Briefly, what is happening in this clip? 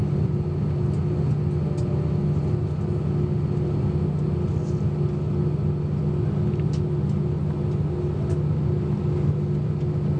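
Cabin noise of an Airbus A320-232 taxiing, heard from a seat over the wing: its IAE V2500 engines running steadily at low thrust, an even hum with a few held low tones and some faint ticks.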